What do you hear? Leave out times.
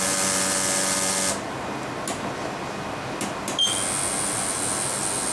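Pneumatic robot arm moving under a 12.5 kg load.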